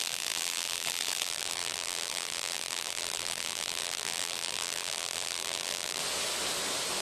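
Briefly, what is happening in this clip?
Gas torch flame hissing steadily as it heats a silver ring for soldering.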